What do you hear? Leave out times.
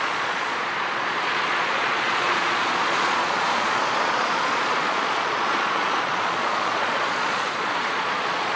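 Airbus A300-600 freighter's twin jet engines running as the aircraft rolls down the runway after landing: a steady, even jet rush.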